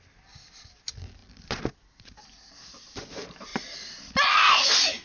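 A small souvenir baseball handled close to the microphone: faint rubbing and a few sharp taps. Near the end comes a loud, harsh burst of noise lasting under a second.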